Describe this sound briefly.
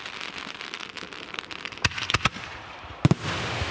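Aerial firework shells bursting one after another over a continuous crackling hiss from glittering stars.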